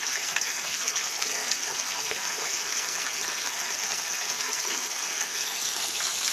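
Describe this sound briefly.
Small waterfall spilling down a rock face onto stones and into a shallow pool.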